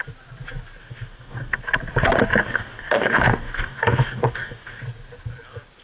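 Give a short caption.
Close clatter of clicks and knocks from an airsoft player's gear and replica rifle.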